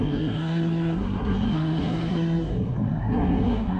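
LS3 V8 in a Nissan 240SX held high in the revs while drifting, its pitch dipping and climbing back twice, over a steady hiss of sliding tyres.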